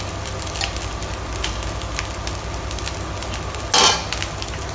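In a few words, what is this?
frying rice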